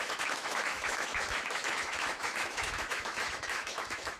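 Audience applauding, a dense patter of many hands clapping that ends just before the close.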